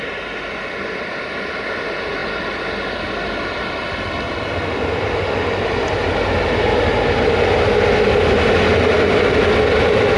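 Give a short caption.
Romanian LE 5100 kW (class 40, 060-EA) electric locomotive running light past, a steady droning hum of several tones over wheel and running noise.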